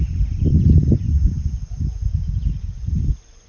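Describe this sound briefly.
Outdoor wildlife soundscape: a steady high insect whine.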